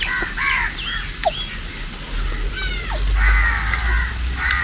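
Birds calling: several short calls, some dropping quickly in pitch, then a longer run of calls from about two seconds in until near the end.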